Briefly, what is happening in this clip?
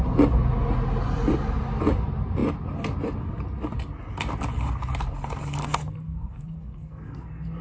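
A Fox's chocolate Party Ring biscuit being bitten and chewed close to the microphone.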